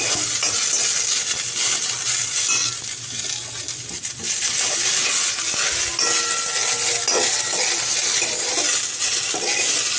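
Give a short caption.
Raisins and cashews frying in ghee in a metal wok, stirred with a spatula.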